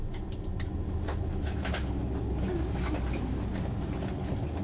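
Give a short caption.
Steady low rumble inside the cabin of a Saab 340 turboprop airliner.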